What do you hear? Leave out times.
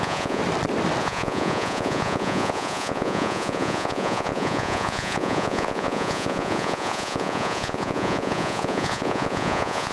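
Professional fireworks display.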